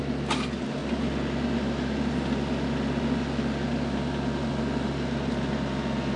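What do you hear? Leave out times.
Compact diesel tractor engine running steadily.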